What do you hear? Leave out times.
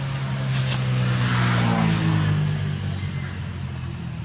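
A motor vehicle driving past.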